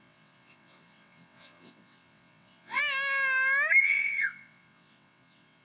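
A toddler's single high-pitched squeal, about a second and a half long, starting about two and a half seconds in and turning shriller just before it stops.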